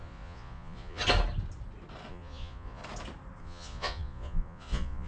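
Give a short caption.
A heavy rolled-up vinyl inflatable water slide being hauled and tipped onto a hand truck on a trailer floor: irregular scrapes, rustles and knocks.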